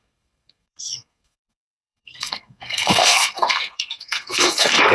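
Paper rustling as a picture book's page is turned: a faint brush about a second in, then two louder rustles about a second and a half apart in the second half.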